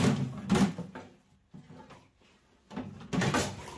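Hard plastic carrying cover of a Kenmore sewing machine being handled and lifted off: clattering knocks in the first second, then another clatter about three seconds in, ending in a sharp click.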